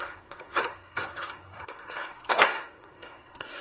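Hard plastic clicks and knocks from a Vortex Diatron toy disc blaster as its disc magazine is worked into place: a few separate clicks, the loudest a little past halfway.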